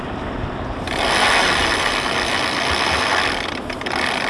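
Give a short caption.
Steady engine hum.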